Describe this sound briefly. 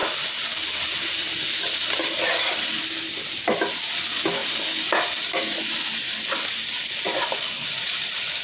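Broccoli florets sizzling in hot oil in a pan, with a steady hiss.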